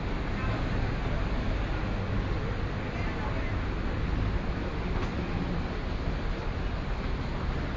Nanjing E. Rd., Taipei City - Walking on the road
Walking on the road, Traffic Sound, Noon break